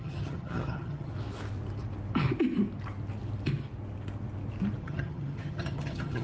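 Close-miked eating of braised pork knuckle: sticky, glazed meat pulled apart by gloved hands and chewed, with scattered small wet clicks and squishes. A louder wet mouth sound comes about two seconds in.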